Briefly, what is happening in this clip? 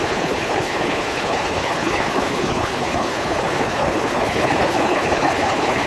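Black Sea surf breaking and washing up a sandy beach, a steady rush of waves with slight swells in level.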